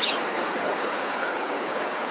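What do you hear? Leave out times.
A stream running with a steady rush of water, with four short, high bird chirps spread through it.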